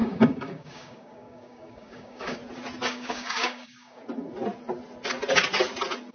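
Hard plastic knocks and clatter from a plastic wall-mounted tissue box being handled: a sharp knock at the start and another about half a second in as it is pressed into place, then rattling and rustling as the lid is opened and a wrapped tissue pack is slid in. A faint steady hum runs underneath.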